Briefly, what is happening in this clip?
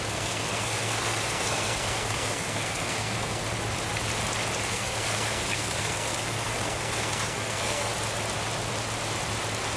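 Heavy rain pounding on a car's roof and windows, heard from inside the car, with a steady low hum underneath.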